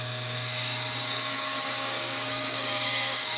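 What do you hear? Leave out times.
Table saw running with its blade tilted to 12 degrees, bevel-cutting a raised door panel held upright in a tenon jig.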